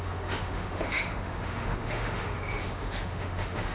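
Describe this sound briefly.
Railroad passenger coach rolling along the track, heard from inside its open vestibule: a steady low rumble with scattered, irregular clanks and rattles, and at times a faint thin whine.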